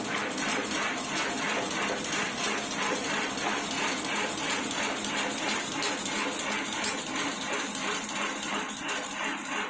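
Automatic agarbatti (incense stick) making machine running, with a fast, even mechanical clacking as it feeds bamboo sticks and pushes out paste-coated sticks.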